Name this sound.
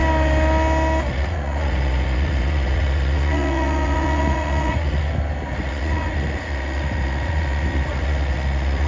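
block machine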